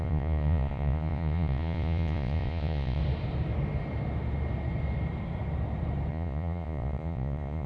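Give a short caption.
Distant jet airliner passing high overhead.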